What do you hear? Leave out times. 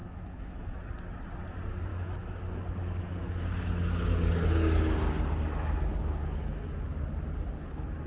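Road traffic: two motor vehicles drive past.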